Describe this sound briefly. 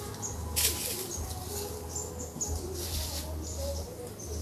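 Outdoor animal sounds over a low rumble.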